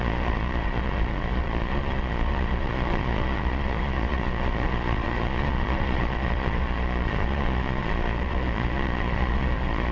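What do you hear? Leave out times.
Helicopter in flight heard from inside the cockpit: steady engine and rotor noise with a constant high whine over it.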